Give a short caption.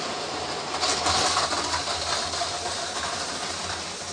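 LEGO Horizon Express train running on plastic track: a steady electric-motor whir with wheel rumble, rising and falling as it passes.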